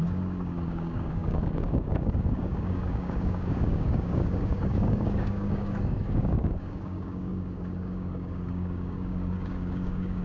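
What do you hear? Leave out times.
Off-road vehicle's engine driving on a rocky dirt trail.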